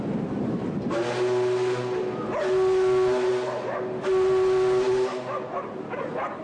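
Paddle steamer Waverley's steam whistle giving three short, steady blasts about a second each, a chord of several pitches. Three short blasts is the sound signal that a ship's engines are going astern.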